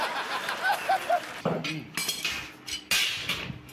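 A man laughing heartily for about a second and a half, then a few sharp metallic clinks of a hammer striking steel reinforcing rods, the loudest about three seconds in.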